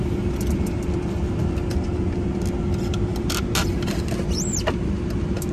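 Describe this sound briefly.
Steady hum of a car idling, heard from inside the cabin.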